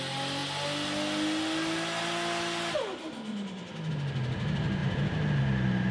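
Turbocharged engine of a Nissan 180SX time-attack car running on a dyno, climbing steadily in revs for about three seconds, then dropping sharply off throttle and settling to a steady lower run.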